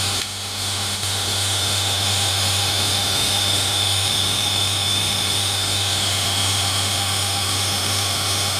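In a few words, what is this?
sputtering rig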